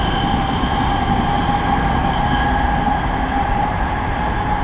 allotment, Dieselstr., Neukölln, Berlin - walk in garden plot, ambience
summer evening, short walk in the allotment, many of the gardens left hand are closed due to the expansion of the planned A100 motorway. however, people live in the abandoned shacks under apparently precarious conditions.
(Sony PCM D50, DPA4060)
Deutschland, European Union, 8 July